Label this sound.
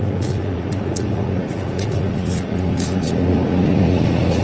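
machine hum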